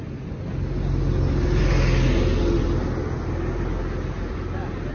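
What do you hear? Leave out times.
A heavy truck passing close by on the road.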